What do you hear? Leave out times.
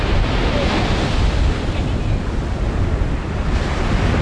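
Ocean surf breaking on a sandy beach.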